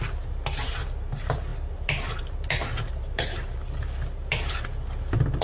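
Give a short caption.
A wooden spatula stirs and scrapes chunks of eggplant around a large metal wok, with repeated sharp knocks of the spatula against the pan.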